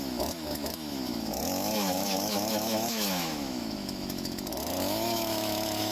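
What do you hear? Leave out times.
NTM TB25 petrol earth auger's two-stroke engine running hard as the spiral bit bores into the soil.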